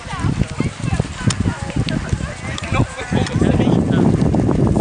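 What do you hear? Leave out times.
A ridden horse's hooves thudding on grass turf at trot and canter, a steady run of dull hoofbeats.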